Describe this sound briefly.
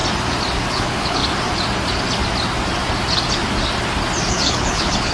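Steady background noise with a low hum, and faint, short high chirps scattered throughout.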